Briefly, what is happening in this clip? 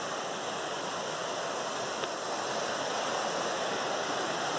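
Rushing water of a rocky stream and its small cascades, a steady wash that grows louder as it is approached.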